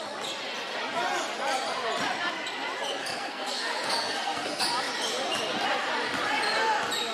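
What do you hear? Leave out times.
Basketball being dribbled on a hardwood gym floor during play, with indistinct voices from players and spectators echoing in the hall.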